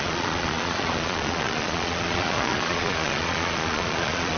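Steady rushing noise of running water echoing through an indoor water-park hall, with no distinct splashes standing out.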